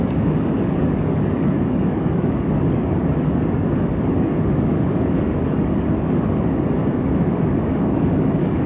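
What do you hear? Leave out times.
Steady cabin noise of an airliner in flight: an even, low rushing sound of engines and airflow heard from inside the cabin.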